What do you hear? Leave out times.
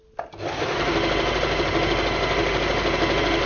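Singer Tradition 2282 domestic sewing machine running and stitching.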